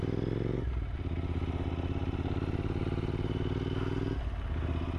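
Royal Enfield Interceptor 650's parallel-twin engine running under way, rising a little in pitch at first, then dipping briefly about a second in and again near the end.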